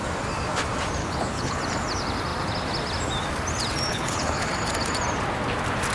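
Steady low outdoor city rumble, with rapid high-pitched bird twittering from about a second in until near the end, and a few light clicks.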